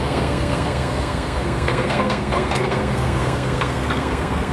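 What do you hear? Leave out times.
Caterpillar tracked excavator's diesel engine running steadily at a digging site.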